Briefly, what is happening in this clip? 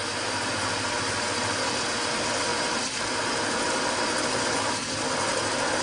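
Milling machine spindle running.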